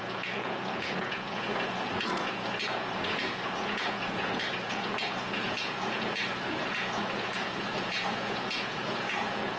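Rhodes metal shaper taking a cut in metal: a steady run of machine and cutting noise with a low hum, and a sharp click about every 0.6 s as the ram strokes back and forth.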